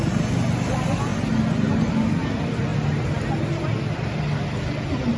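Busy city street ambience: vehicle traffic running steadily, with voices of people talking nearby.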